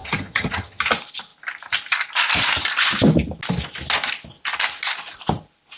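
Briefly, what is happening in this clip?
Kittens playing on a carpeted floor: quiet, irregular scuffing, scratching and rustling as their paws scrabble on the carpet and bat at a toy, with a few light knocks.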